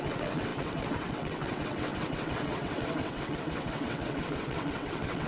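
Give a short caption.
Small vintage stationary engines running steadily with a fast, even beat.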